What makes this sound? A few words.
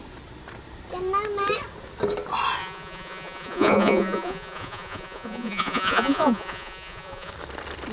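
wok cooking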